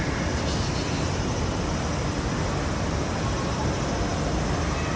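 Steady low rumbling noise with a hiss over it: outdoor city ambience, such as traffic and wind.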